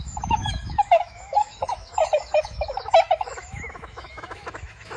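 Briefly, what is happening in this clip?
Inca terns calling.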